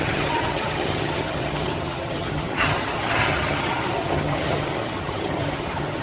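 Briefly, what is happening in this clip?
Egg and gram-flour omelette batter sizzling in a hot oiled pan: a steady frying hiss.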